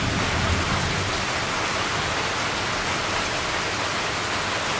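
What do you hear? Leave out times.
Steady rain falling, a constant hiss, with rolls of thunder rumbling low.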